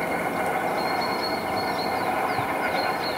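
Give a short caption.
Outdoor ambience: a steady background rush with short, high, thin bird chirps recurring throughout.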